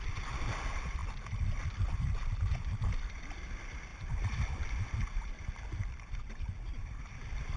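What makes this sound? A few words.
water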